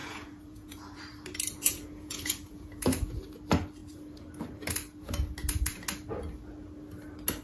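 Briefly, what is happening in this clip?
Thin brass rods and small brass screws clicking and clinking against each other as they are handled and fitted together, in irregular clusters of light taps with some rustling. A faint steady hum sits underneath.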